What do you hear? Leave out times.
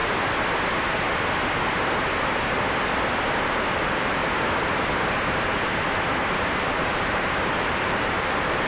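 Steady rush of wind and propeller noise on the onboard camera of an electric E-flite F4U Corsair RC plane in flight, with a faint steady whine from its motor and propeller under the hiss.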